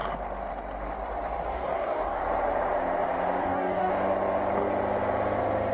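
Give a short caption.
Engine of a lifted Jeep Cherokee monster truck on huge tyres running steadily as it drives through snow.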